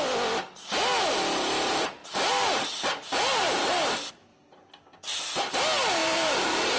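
Small cut-off tool with a thin zip disc cutting into the sheet-steel cowl panel of a 1932 Ford, making the first cut. It runs in several loud bursts with a pause of about a second in the middle, its whine wavering up and down in pitch as the disc bites into the metal.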